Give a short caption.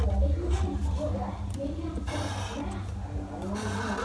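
Black Sharpie marker rubbing across paper in a few short scratchy strokes while drawing, over faint television voices and a steady low hum.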